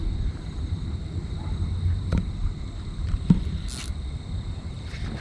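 Water sloshing at the surface as a hooked eel is drawn in on a fishing line, over a steady low rumble, with a few small knocks and a short splash about four seconds in.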